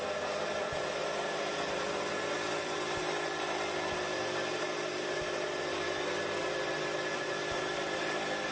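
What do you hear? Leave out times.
Golmatic CNC mill running as a small end mill cuts metal between the webs of a model six-cylinder boxer engine crankshaft: a steady machining whine with several held tones over a constant noise.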